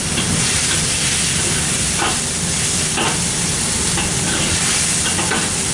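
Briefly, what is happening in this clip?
Asparagus sizzling and steaming in a wok with cooking wine and water just added.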